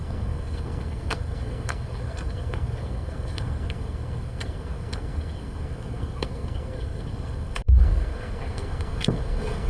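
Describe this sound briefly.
Close-up eating sounds: a person chewing grilled cow skin.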